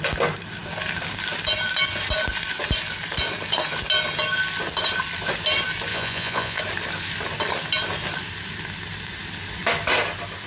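Chopped vegetables (green peas, carrot, onion) sizzling in hot oil in a stainless steel pot as a steel spoon stirs them, scraping and clinking against the pot, with a couple of louder knocks near the end.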